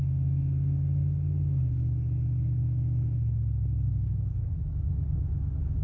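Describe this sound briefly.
Swapped 5.3-litre LS V8 in a 1990s Chevrolet OBS pickup, with no catalytic converters and a temporary Y-pipe and muffler, heard from inside the cab while driving: a steady low engine drone.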